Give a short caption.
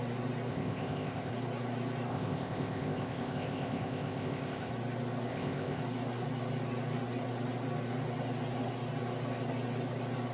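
Grizzly G9972Z benchtop metal lathe running steadily with a low, even hum while facing a 6061 aluminium workpiece, throwing stringy chips.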